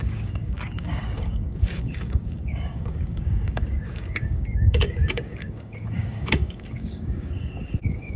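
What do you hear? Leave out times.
Light metallic clicks and clinks, scattered irregularly, as loosened lug nuts are worked off a camper trailer's wheel studs with a socket wrench and by hand, over a steady low rumble.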